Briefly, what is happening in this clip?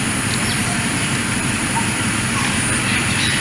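Outdoor background of steady low rumbling noise.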